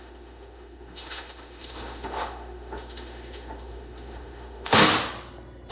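Light clattering as a metal sheet pan of half-baked chocolate chip cookies is taken out of the oven, then two loud bangs, about a second apart, of the sheet pan dropped onto the counter, each with a short metallic ring. The banging makes the cookie dough spread so the cookies come out chewy at the edges and soft in the middle.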